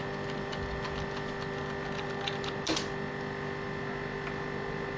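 Steady whirring hum of a running desktop PC, with a few faint ticks and one sharp click a little over two and a half seconds in.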